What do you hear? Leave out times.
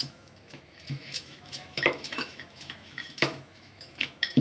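Wooden rolling pin knocking and rolling on a granite counter as wheat dough is rolled out into a chapati, with glass bangles on the wrist clinking.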